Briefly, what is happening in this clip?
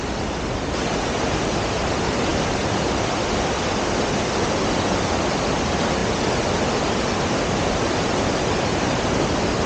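Rushing river water over rapids and a small weir waterfall, a steady dense hiss.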